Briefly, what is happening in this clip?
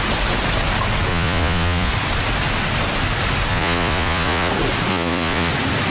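Steady rain falling.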